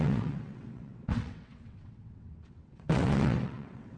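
Aerial fireworks bursting in loud bangs: a big one at the start, a smaller one about a second in, and another big one about three seconds in, each dying away over about a second.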